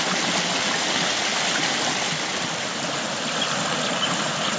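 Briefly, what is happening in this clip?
Shallow rocky creek running: a steady rush of water over stones.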